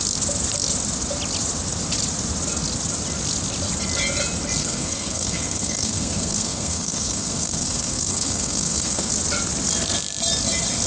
Soundscapes > Nature
Fourroniere - gomphocerus sibiricus
Various stridulations of gomphocerus sibiricus grasshoppers, in the Parc des Écrins mountains, french Alps. Bells of a flock of sheep in the background. Stridulations variées de sauterelles gomphocerus sibiricus , Parc des Écrins, dans les Alpes. Les cloches d'un troupeau de brebis proches. Sennheiser MKH30&MKH50, Decoded MS stereo. July 2025